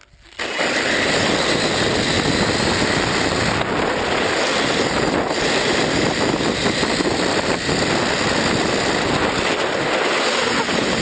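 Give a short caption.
Steady, loud rushing of wind over the microphone of a camera moving fast just above the road, mixed with road noise.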